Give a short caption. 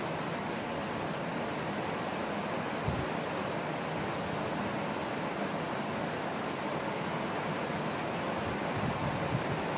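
Steady, even background hiss, with a couple of faint low thumps.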